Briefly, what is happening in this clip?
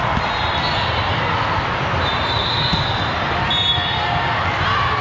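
Volleyball being struck and bouncing on an indoor sport-court floor, with sneakers squeaking and a steady hubbub of crowd and player voices in a large, echoing hall.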